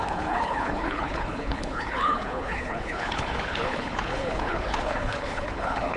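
Badminton rally: shoes squeaking briefly and repeatedly on the court mat, with sharp clicks of rackets striking the shuttlecock over steady arena crowd noise.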